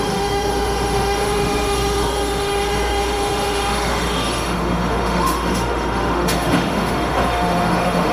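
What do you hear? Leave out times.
Interior of a Hawker Siddeley H5 subway car running, a steady rumble of wheels and car body.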